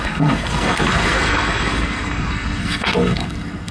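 A motor hums steadily beside a small fishing boat being hauled up the beach, over a wash of water noise. There is a light knock about a second in and a louder, sharp knock about three seconds in.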